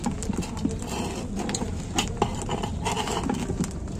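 Light scraping and scattered sharp clicks of a utensil working against cookware, a few louder clicks among them.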